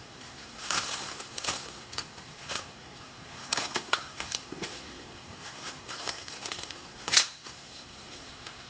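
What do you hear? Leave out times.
Plastic cling film crinkling in irregular bursts as it is stretched and pressed down over a glass baking dish.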